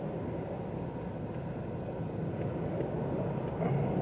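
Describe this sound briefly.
Steady rumble of highway traffic passing by.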